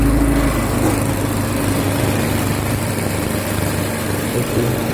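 Mazda 2 Skyactiv four-cylinder petrol engine idling steadily, heard close up through the open bonnet.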